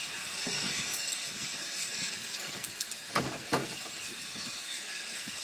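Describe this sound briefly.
Narrow-gauge steam locomotive standing in the station, hissing steadily in the rain.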